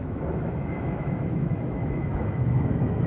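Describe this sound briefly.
Twin-engine jet airliner passing overhead: a steady low engine rumble with a thin high whine that slowly falls in pitch as it goes by.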